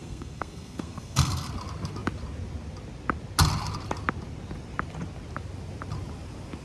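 Tennis balls being hit on a court: two sharp hits about two seconds apart, the first about a second in, with fainter scattered ticks and taps between.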